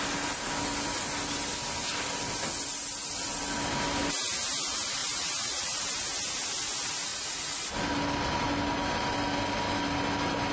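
Kaltenbach WBZ 1500 plate drilling and profiling machine running with a steady hum. About four seconds in, a loud hiss starts suddenly, drowns out the hum, and cuts off about three and a half seconds later.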